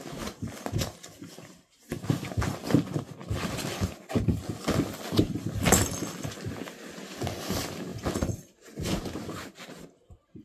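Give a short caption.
Puppies scrambling over and through a fabric cat tunnel and blankets: crinkly rustling and scratching in irregular bursts, with a few short pauses.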